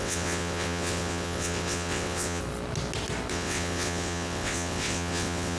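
Chalk tapping and scratching on a blackboard as symbols are written: faint, irregular clicks, with a quick run of them about two and a half seconds in.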